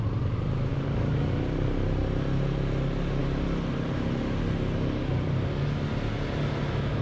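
Yamaha Sniper 155's single-cylinder engine running under throttle as the motorcycle pulls away on an uphill in traffic, over a steady rush of noise.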